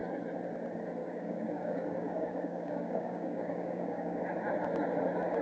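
Large audience laughing in a sustained wave that swells slightly toward the end.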